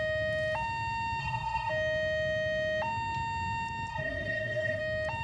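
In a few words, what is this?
level-crossing alarm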